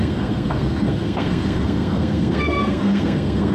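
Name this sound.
background noise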